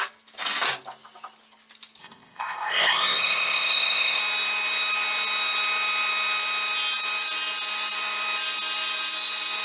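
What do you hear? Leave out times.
A few knocks from plywood being handled.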